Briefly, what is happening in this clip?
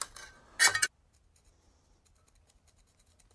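Trowel scraping and pressing dry sand-and-cement mortar into the gap between a concrete lintel and the brickwork above: gritty scraping with many sharp clicks.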